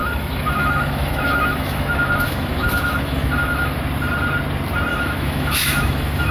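Truck's reversing alarm beeping at an even pace, about one and a half beeps a second, over the low running of a truck engine. A short sharp hiss comes about five and a half seconds in.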